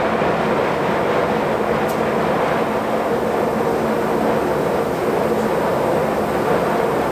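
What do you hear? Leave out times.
Grain-handling machinery running at a steady drone: the receiving pit and bucket elevator leg taking wheat unloaded from a gravity wagon, with the grain pouring out.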